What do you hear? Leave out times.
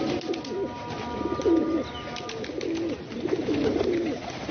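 A flock of domestic fancy pigeons cooing continuously, many birds' coos overlapping into a steady low warble.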